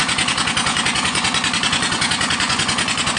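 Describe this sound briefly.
A small engine running steadily at a constant speed, the motor of a suction pump used for small-scale sand and gold dredging. The sound is broken by a few abrupt drop-outs.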